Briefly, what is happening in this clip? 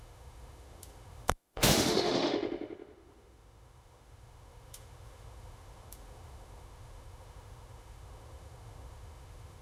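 Smith & Wesson Model 57 .41 Magnum revolver with a 4-inch barrel firing 175-grain Winchester Silver Tip loads.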